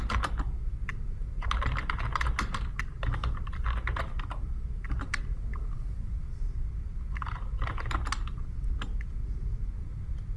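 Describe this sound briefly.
Typing on a computer keyboard: three bursts of rapid key clicks separated by short pauses, with a few single keystrokes between them, over a steady low hum.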